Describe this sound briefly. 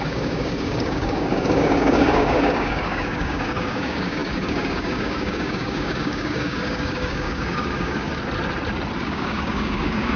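Automatic car wash machinery heard from inside the car's cabin: rotating cloth brushes scrubbing over the body and windows amid water spray, making a heavy continuous rumble.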